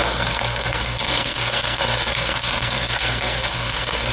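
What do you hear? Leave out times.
Spinach sizzling in oil as it wilts in a stainless steel frying pan, turned with metal tongs that clink against the pan now and then.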